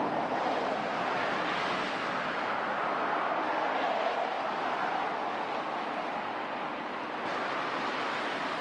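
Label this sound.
ambient noise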